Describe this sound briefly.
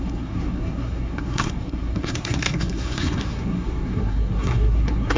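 Crunching and chewing of a crisp, parmesan-crusted Pizza Hut melt.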